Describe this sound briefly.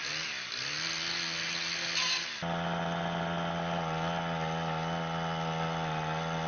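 Two-stroke chainsaws idling and being revved up and down.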